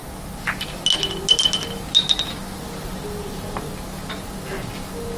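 Billiard balls clicking off each other and off the small standing pins in a five-pins game, a quick cluster of sharp clicks with a short ring about a half to two seconds in. A few faint taps follow.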